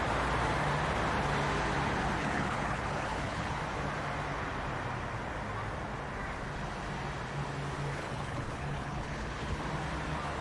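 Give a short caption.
Rainy city street ambience: a steady wash of traffic and rain with a low engine rumble underneath, slowly swelling and easing.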